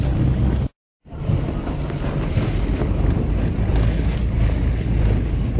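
Low, steady rubbing noise from a handheld camera's microphone being carried along while walking, with a sudden brief dropout to silence about a second in, where the recording is cut.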